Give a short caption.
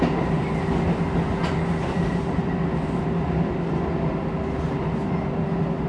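Shin-Keisei 8800 series electric train heard from the cab, running with a steady hum from its equipment and wheel noise on the rails as it slows along a station platform.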